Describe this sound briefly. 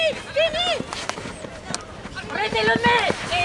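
Women field hockey players shouting high-pitched calls across the pitch, with several sharp clacks of hockey sticks hitting the ball.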